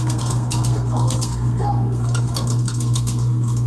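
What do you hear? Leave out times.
Irregular, continuous clicking of fingers typing on a computer keyboard over a steady low hum. Faint, muffled television dialogue comes through in stretches from another room.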